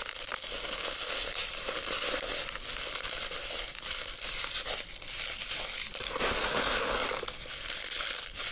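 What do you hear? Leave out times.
Hands crushing and squeezing crumbled reformed chalk (a baking soda, cornstarch and gym chalk mix) in a bowl: continuous dry crunching and crumbling of the powdery clumps, with several louder squeezes.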